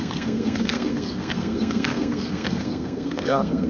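Low, indistinct men's voices in the open air with scattered light clicks, and a man saying "yeah" near the end.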